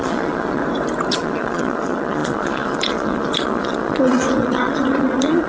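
Close-miked mouth sounds of a person biting into and chewing a soft flour-tortilla burrito, with scattered wet clicks and smacks. A short low hum of a voice wavers and rises about four seconds in.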